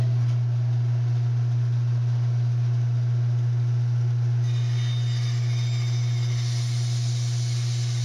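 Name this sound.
bandsaw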